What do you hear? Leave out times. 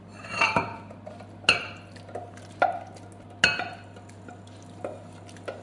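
A spoon scraping and knocking against a stainless steel pot as stewed cabbage is spooned out into a glass bowl: a run of irregular clinks, taps and scrapes.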